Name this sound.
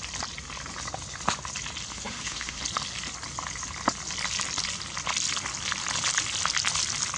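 frying oil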